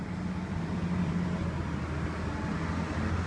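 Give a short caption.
Nissan Quest's 3.5 L VQ35DE V6 engine running steadily at idle, a low even hum.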